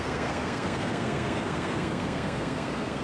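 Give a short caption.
Ocean surf.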